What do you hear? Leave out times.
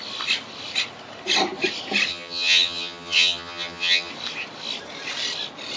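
Wild monk parakeets squawking and chattering as a flock, with many short calls overlapping in quick succession.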